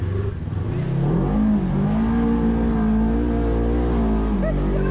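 Side-by-side UTV's engine revving up about a second in and held at high revs under load as the buggy climbs a steep sand bank out of a muddy track, then easing off near the end.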